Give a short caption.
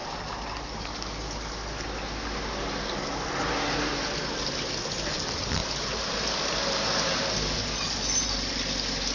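Water pouring from a rock grotto and splashing steadily into a fishpond.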